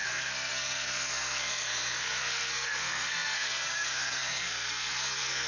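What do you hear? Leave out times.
A small motor or engine running steadily.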